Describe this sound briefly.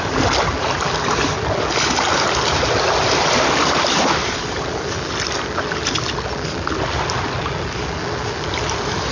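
Small, gentle waves lapping at the sandy shoreline, with wind rushing over the microphone.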